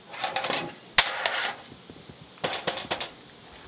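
Metal and wood being handled at a wooden smokehouse, making a run of clattering knocks and scrapes. The sharpest knock comes just over a second in, and more knocks follow near the end.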